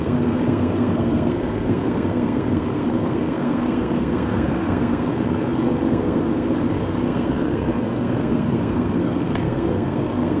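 Steady low mechanical hum that does not change, with a single faint click near the end.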